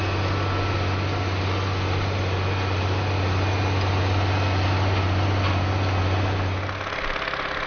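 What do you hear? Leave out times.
Case IH Magnum 305 and Steiger 535 tractors working in the field, a steady low diesel engine drone.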